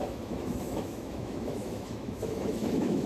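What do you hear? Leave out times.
Mumbai suburban local train running at speed, heard from aboard: steel wheels rumbling and clattering over the rail joints.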